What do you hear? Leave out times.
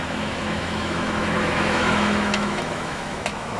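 Street ambience with a motor vehicle passing.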